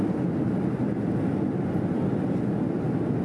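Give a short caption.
Steady in-flight cabin noise of a Boeing 787-9 heard at a window seat beside the wing: the even rush of air over the fuselage and the hum of the General Electric GEnx-1B turbofan, unchanging in level.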